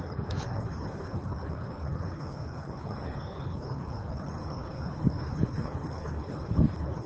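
Insects trilling steadily over a low rumble, with a few short knocks and clicks in the second half.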